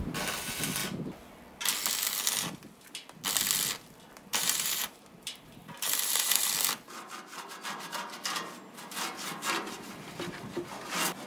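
Stick arc welding on steel: bursts of crackling, hissing arc noise about half a second to a second long, with short pauses between as the rod is struck and lifted, then thinner scattered crackles in the second half.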